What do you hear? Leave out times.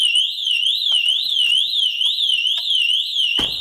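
Aftermarket car alarm siren going off at full alarm.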